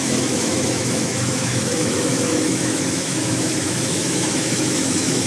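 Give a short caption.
6N70 vibrator mini rice mill running steadily while milling rice: a constant machine hum with a dense hiss of grain over the vibrating sieve.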